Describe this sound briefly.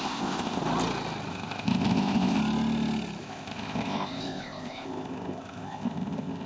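Kuba M550 ATV engine running under throttle as it ploughs through shallow river water, with spray hissing off the wheels.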